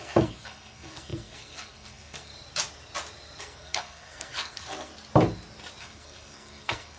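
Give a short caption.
Heavy wooden furniture being shifted and handled on a concrete floor, with scattered knocks and short scrapes.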